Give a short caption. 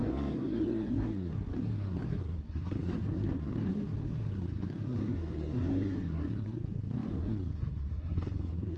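Trail motorcycle engine revving up and down over and over as the throttle is worked.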